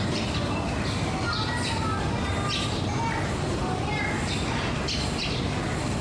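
Small birds chirping: many short, high calls scattered throughout, faint, over a steady background hum.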